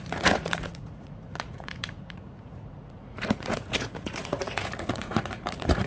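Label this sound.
packaging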